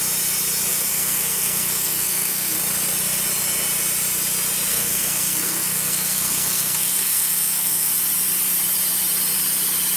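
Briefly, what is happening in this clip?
Wood-Mizer LT40 portable band sawmill sawing through a maple log: the engine running under load with the band blade's steady cutting hiss.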